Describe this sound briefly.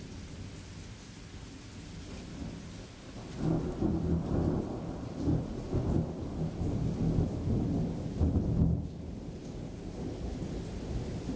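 Heavy rain falling steadily.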